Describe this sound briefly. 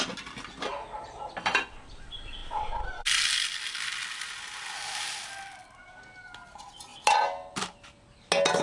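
Chickens clucking, among scattered clinks and knocks.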